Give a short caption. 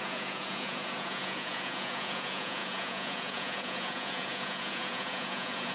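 Dog food production line machinery running: electric motors and fans making a steady, loud drone with a constant low hum.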